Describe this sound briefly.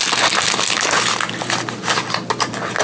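Thin clear plastic bag crinkling as a die-cast toy model is unwrapped by hand.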